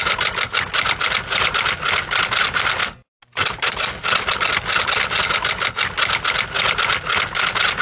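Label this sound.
typewriter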